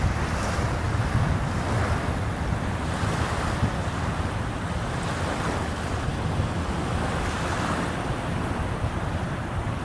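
Small waves breaking and washing onto a sandy lake shore: a steady rush that swells and eases, with some wind.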